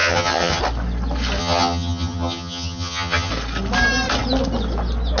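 Steel shovels scraping into gravelly soil and tossing it into a wheelbarrow, with a few sharp knocks. A chicken clucks briefly about four seconds in.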